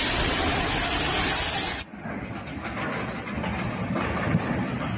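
Muddy floodwater rushing in a torrent, a loud steady rush. About two seconds in it cuts to another flooding river, quieter and duller.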